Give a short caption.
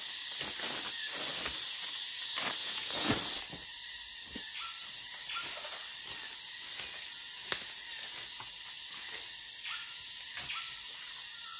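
Steady high drone of rainforest insects, with short faint chirps now and then. A few sharp clicks and snaps break through.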